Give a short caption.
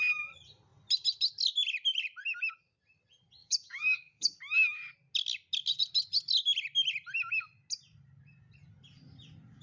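Oriental magpie-robin singing in full voice. Several bursts of fast, tumbling chatter fall in pitch, with short sharp whistled notes between them.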